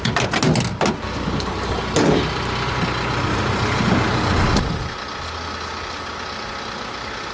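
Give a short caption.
An engine running with a steady low hum while many sharp metal clanks and knocks sound over it.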